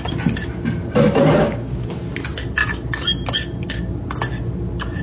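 Metal utensil scraping and tapping the inside of a small ceramic ramekin, making a string of sharp clinks, thickest about halfway through.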